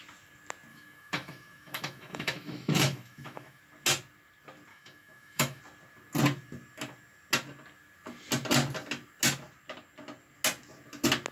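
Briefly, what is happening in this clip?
Irregular clicks and knocks from the push buttons and key switches of a Chubb Zonemaster 204 fire alarm control panel being handled, about a dozen in all and unevenly spaced.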